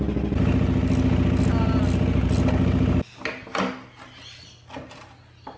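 2020 KTM 390 Adventure's single-cylinder engine idling steadily just after a cold start, run up to warm it to operating temperature before an oil change; it cuts off suddenly about two and a half seconds in. A few light knocks follow.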